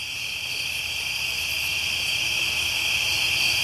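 Steady chorus of crickets trilling, growing slightly louder, over a faint low rumble, cut off suddenly at the end.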